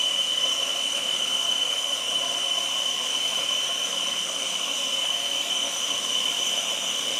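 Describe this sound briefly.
Press-top electric mini food chopper running continuously, puréeing white beans and jalapeños into hummus.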